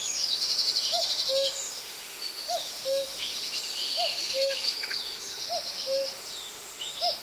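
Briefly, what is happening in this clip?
Birdsong chorus: many small birds chirping and trilling. Under them a low two-note call.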